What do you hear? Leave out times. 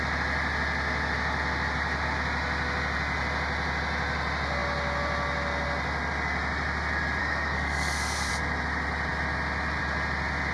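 Grapple truck's engine running at a steady speed while the loader works, with a steady higher whine over the drone.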